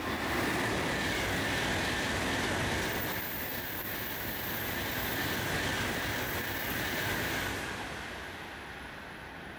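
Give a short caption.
700 series Shinkansen passing through a station at speed without stopping.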